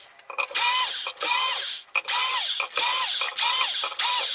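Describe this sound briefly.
Power drill-driver backing out the screws of a metal lid one after another.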